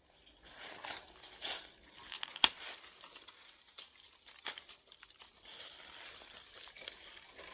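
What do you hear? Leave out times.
Dry forest leaf litter rustling and crunching as someone moves and steps about on it.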